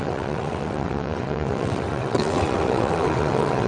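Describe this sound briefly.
Tennis rally.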